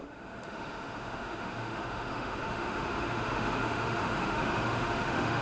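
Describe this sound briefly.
2009 International 4300 LP truck's diesel engine idling steadily.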